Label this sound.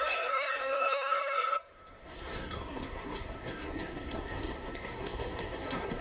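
steam train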